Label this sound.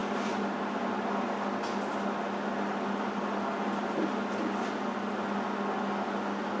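MIG welder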